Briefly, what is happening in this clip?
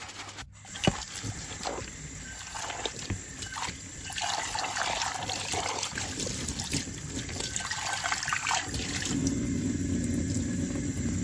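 A foamy scrubber sponge scrubbing a soapy stainless-steel saucepan in a metal sink.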